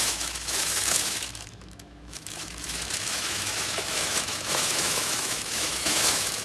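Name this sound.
bag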